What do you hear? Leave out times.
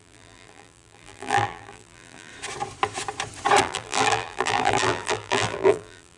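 Hands handling a turntable's metal chassis and housing parts during reassembly: scraping, rubbing and clacks against each other and the wooden workbench.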